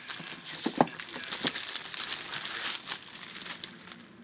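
Clear plastic shrink-wrap crinkling and tearing as it is peeled off a laptop's retail box, with the sharpest crackle about a second in, fading away near the end.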